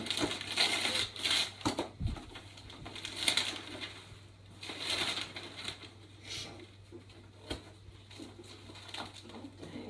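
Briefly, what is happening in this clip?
A cardboard box and paper being handled, rustling and crinkling, with scattered light knocks and clicks.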